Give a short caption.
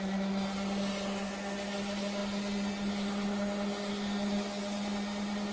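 Ryobi random orbit sander running at a steady speed with an even motor hum, its pad pressed down sanding the old wooden boards of a bench.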